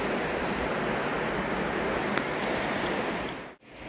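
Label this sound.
ambience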